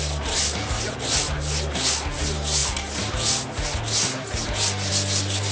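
Silky Japanese hand saw cutting through a log with bark, in fast rhythmic rasping strokes at about two a second.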